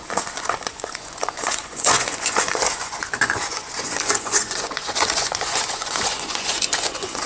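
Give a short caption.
Crumpled packing paper and kraft paper rustling and crinkling as hands unwrap a packed plant.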